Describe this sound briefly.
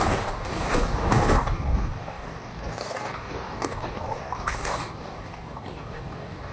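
Water splashing and sloshing around a small boat.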